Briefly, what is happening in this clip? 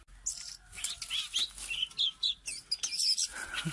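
Red-billed blue magpie calling in rapid runs of sharp chirps and squawks, mixed with short whistled glides. The bursts are broken by brief pauses.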